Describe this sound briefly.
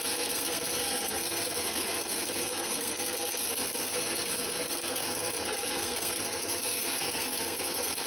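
3 HP maize grinder running steadily. The mill sounds as a continuous machine hum.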